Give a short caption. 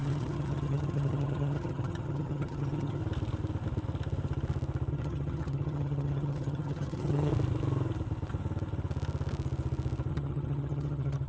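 Motorcycle engine running steadily while riding.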